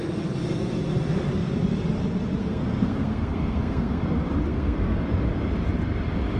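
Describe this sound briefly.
Twin jet engines of an F-15E Strike Eagle running at low power while it taxis and holds: a steady whine over a rushing roar.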